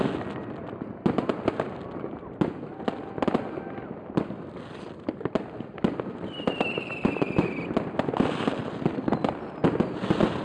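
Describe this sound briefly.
Fireworks going off continuously: a dense barrage of bangs and crackles from many aerial shells and firecrackers at once.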